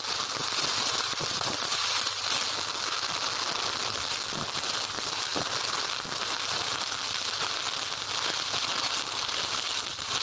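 Shielded metal arc (stick) welding: the electrode's arc burning steadily with a dense, even hiss that fades in at the start.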